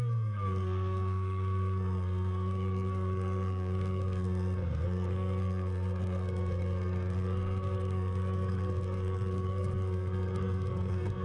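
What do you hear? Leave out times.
Stand-up jet ski's engine running at speed.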